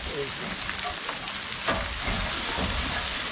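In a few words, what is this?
sleet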